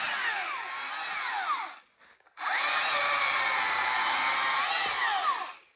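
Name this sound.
chainsaw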